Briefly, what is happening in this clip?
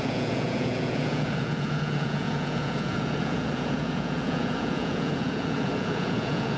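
Diesel engines of harvest machinery running steadily.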